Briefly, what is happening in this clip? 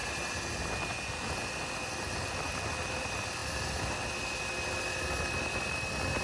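QS180 electric motor and chain drive of an electric quad under full-throttle acceleration from a standstill.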